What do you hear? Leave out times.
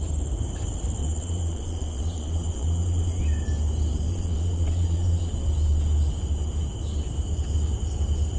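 Steady high-pitched chorus of forest insects, several shrill tones layered together.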